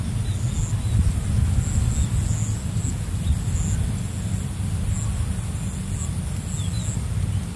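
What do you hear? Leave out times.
Insects chirping.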